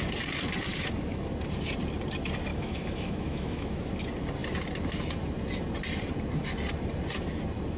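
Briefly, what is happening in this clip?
Eating noises from a takeout meal.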